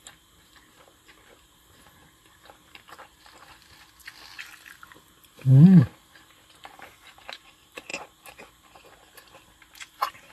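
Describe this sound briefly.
Close-up chewing and biting sounds of a person eating fried rice with chopsticks: small wet mouth clicks and smacks scattered throughout.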